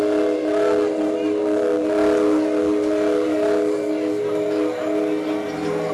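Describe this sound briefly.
A live band's electric guitars and keyboard holding a steady droning chord of several sustained tones.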